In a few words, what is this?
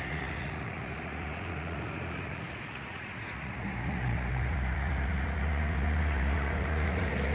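hi-rail truck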